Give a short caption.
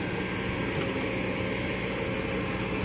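Caterpillar E120B excavator's diesel engine running steadily.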